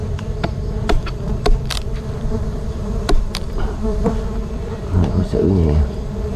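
Bees buzzing steadily around a freshly opened wild nest, crossed by several sharp clicks and snaps, the loudest a little over half a second in and about three seconds in.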